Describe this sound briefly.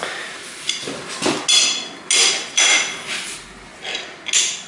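Metal hand tools clinking against each other and against the engine, several separate sharp clinks with a brief metallic ring.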